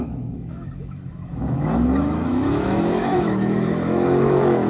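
Car engine revving hard during a donut in a parking lot, its pitch climbing and falling twice over about four seconds, with the hiss of spinning tyres. The sound cuts off suddenly near the end.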